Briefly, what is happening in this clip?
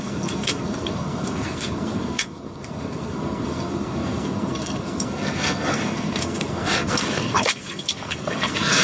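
Water splashing and dripping at an ice-fishing hole, with scattered single drips and clicks over a steady low rush.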